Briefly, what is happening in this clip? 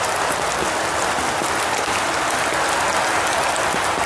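Steady rain falling in woodland, an even hiss scattered with many small drip ticks.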